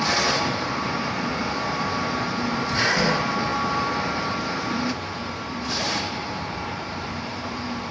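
Egg tray production line machinery running with a steady hum, and a rushing whoosh of air that swells and fades three times, about every three seconds.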